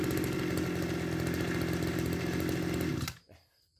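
Tanaka SUM328 brush cutter's small two-stroke engine running steadily, then shut off, stopping abruptly a little over three seconds in.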